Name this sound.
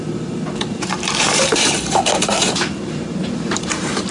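pouring dry mix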